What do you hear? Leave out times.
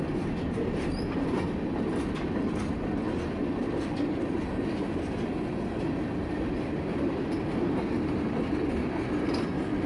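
Freight train's covered hoppers and tank cars rolling past close by: a steady loud rumble of steel wheels on rail, with clattering knocks and a few short high wheel squeals.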